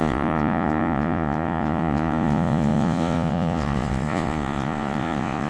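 Large stadium crowd cheering and shouting in a steady, loud din, with a faint crackle of an overloaded microphone over it.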